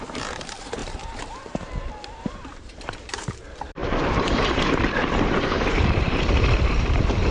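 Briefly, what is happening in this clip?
Mountain bike being handled on limestone rock: scattered clicks, knocks and scrapes of tyres, pedals and shoes on stone.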